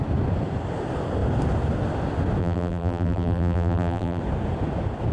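Strong gusting wind buffeting the microphone over rough surf breaking on a pebble beach, a steady, loud rush heaviest in the low end.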